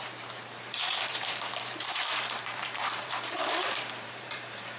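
Foil Pokémon booster pack wrapper crinkling as it is torn open by hand, in several rustling bursts from about a second in until about four seconds in.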